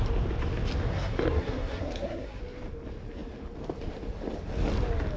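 Onewheel GT hub motor whining at a steady pitch that falls twice as the board slows, over wind buffeting the microphone. Scattered ticks and knocks come from the tire rolling over the trail.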